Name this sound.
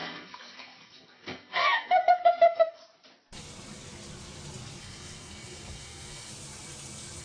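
water tap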